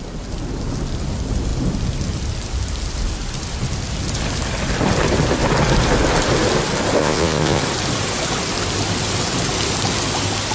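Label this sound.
rain and thunder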